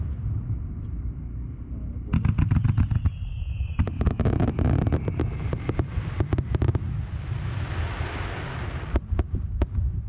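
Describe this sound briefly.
Extra-large starmine fireworks barrage: a continuous run of booming shell bursts over a low rumble.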